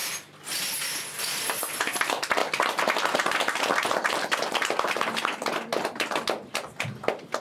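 Audience applauding, a dense patter of clapping that thins out to scattered claps near the end.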